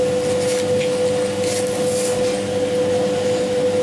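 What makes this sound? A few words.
paintbrush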